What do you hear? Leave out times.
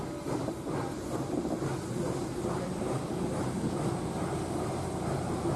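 Southern Railway 2-8-2 steam locomotive 4501 pulling away with its train.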